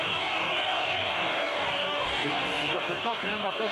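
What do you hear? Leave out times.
Basketball arena crowd noise.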